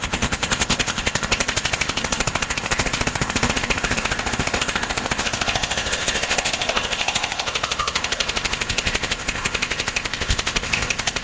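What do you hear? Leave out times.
Single-cylinder air-cooled Eicher 241 tractor diesel engine held at full throttle under heavy pulling load, giving a fast, even exhaust beat with no let-up.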